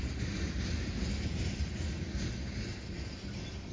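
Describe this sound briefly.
Freight train of covered hoppers and tank cars rolling past close by: a steady, loud, heavy rumble, with wheels clacking over the rail joints.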